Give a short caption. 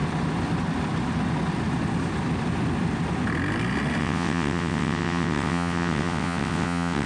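Engines of a rice combine harvester and a tracked rice-carrying crawler running steadily at close range.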